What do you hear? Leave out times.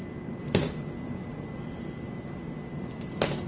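Jefferson nickels clinking one at a time as they are handled and set down during a roll search.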